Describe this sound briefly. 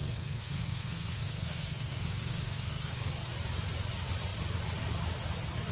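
Insect chorus: a loud, steady, high-pitched shrill drone without a break, over a steady low rumble.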